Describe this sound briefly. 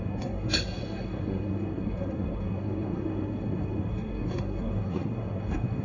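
Spoon and fork clicking and scraping on a ceramic plate while eating.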